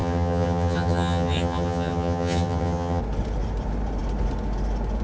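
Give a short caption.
Steady low drone of a bus's engine and road noise, heard from inside the cab while cruising on the motorway.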